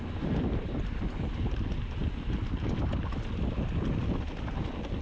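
Wind buffeting the microphone over the clatter of a mountain bike descending a rough trail, with a steady rush of noise and a constant run of small knocks and rattles.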